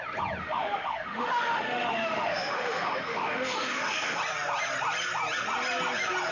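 Loud siren-like wailing: many overlapping tones rising and falling over and over without a break.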